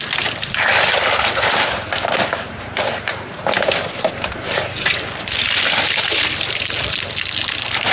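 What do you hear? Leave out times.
Shot-up plastic gallon water jugs, partly frozen, being handled and pulled apart.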